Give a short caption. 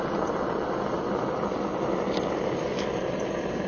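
Propane-fired Warpfive Stirling engine generator running steadily, with its burner flame and small onboard water pump circulating cooling water: a steady, even noise with a faint low hum.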